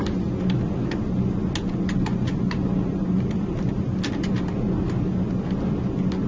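About a dozen light, irregular clicks and ticks of a Phillips screwdriver and small metal parts being handled as the Ronis key lock's mounting screws are loosened and the bracket and lock are lifted off, over a steady low hum.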